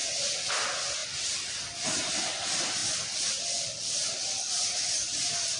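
A duster rubbing over a chalkboard as the writing is wiped off, a scratchy hiss in repeated back-and-forth strokes. A single knock sounds about half a second in.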